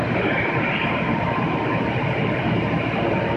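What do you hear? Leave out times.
Osaka Metro 22 series subway train standing at the platform and running steadily.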